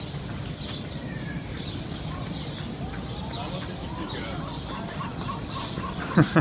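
Small birds chirping faintly in the park trees over quiet outdoor background, then two short, sharp calls close together near the end.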